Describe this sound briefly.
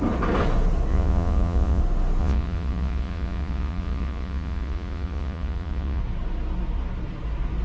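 Semi truck driving: a steady low engine and road rumble.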